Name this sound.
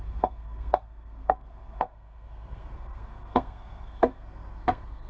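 wood knocking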